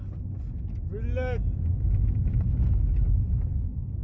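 Steady low engine and road rumble inside a moving car's cabin, with a brief voice sound about a second in.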